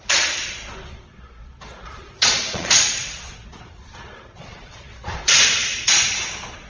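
Longsword blades clashing in sparring: five sharp clangs, each with a ringing tail, one about half a second in, then two quick pairs of strikes in the middle and later.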